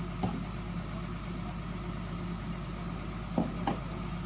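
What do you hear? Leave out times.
Doosan DX225LC crawler excavator's diesel engine idling steadily, with a few short, sharp sounds over it.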